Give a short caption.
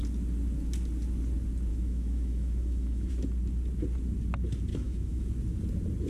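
A steady low rumble throughout, with scattered light clicks and knocks as a plastic fan housing and its wiring are handled.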